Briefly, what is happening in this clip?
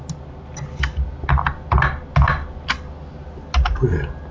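Irregular clicks of a computer keyboard and mouse.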